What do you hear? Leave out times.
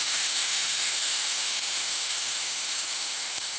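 Ground chili spice paste sizzling as it fries in hot oil in a pan.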